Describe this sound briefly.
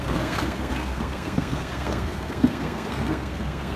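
Sea water lapping and sloshing around kayaks among rocks.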